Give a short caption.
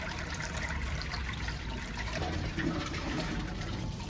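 Tap water running in a steady stream into a large stainless-steel dough-mixer bowl.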